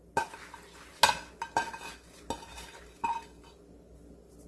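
About half a dozen light clinks and knocks of a plate against a glass mixing bowl as steamed, flour-coated shishito peppers are pushed off it into the bowl by hand.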